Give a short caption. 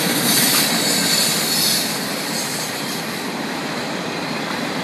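Freight train cars rolling past steadily, wheels on the rails making a continuous rumble.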